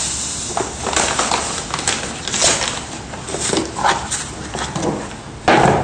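Palette knife scraping and stirring a thick, gritty paste of gesso and marble dust in a paint roller tray, a run of short scrapes and clicks. A plastic bag crinkles at the start, and a louder clatter comes near the end.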